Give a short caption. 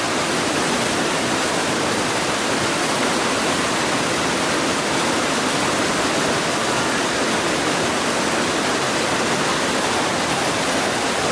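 Muddy water cascading in a foaming rush into a shallow pool: a steady, unbroken rush of falling water.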